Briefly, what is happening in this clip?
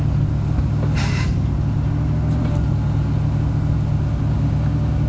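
Chevrolet 454 big-block V8 engine running steadily at idle, with a few sharp clicks and clanks over it.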